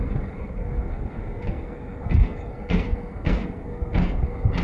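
Footsteps in flip-flops on a truck's diamond-plate steel deck: a thump about halfway through, then steady steps about one every 0.6 s, over the low, steady rumble of the truck.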